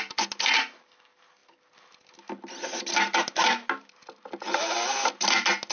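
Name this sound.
cordless drill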